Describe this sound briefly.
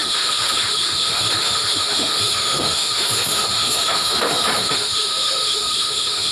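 A log-grapple excavator's engine and hydraulics are running.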